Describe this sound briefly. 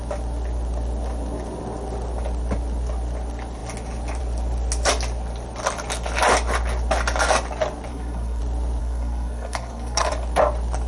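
An adhesive bandage being unwrapped: its paper wrapper crinkles and tears in a few short, scattered bursts, over a steady low room hum.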